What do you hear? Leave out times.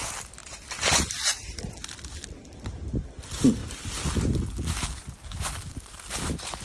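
Footsteps on dry leaf litter: a person walking at a steady pace, each step a short rustle of leaves.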